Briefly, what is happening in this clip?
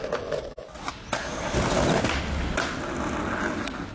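Skateboard wheels rolling on pavement and concrete, with sharp clacks of the board popping and landing. The rolling stops abruptly several times as one take cuts to the next.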